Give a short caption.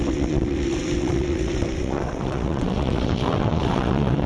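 Strong wind buffeting the microphone over rushing, splashing water from a boat moving through choppy waves, with a faint steady motor-like hum underneath.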